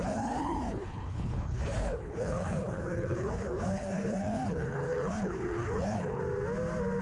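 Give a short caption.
FPV freestyle quadcopter's four Emax Eco 2207 1900kv brushless motors and props on a 4S battery, heard from the onboard camera. The whine swoops up and down in pitch with rapid throttle changes during the flying.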